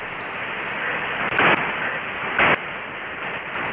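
Demodulated audio from a software-defined radio receiver (HackRF in CubicSDR): steady static hiss, broken twice by short loud bursts of noise about a second apart.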